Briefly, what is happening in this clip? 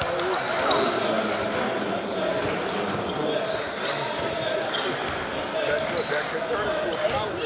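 Basketballs bouncing on a hardwood gym floor over steady spectator chatter, echoing in a large gym.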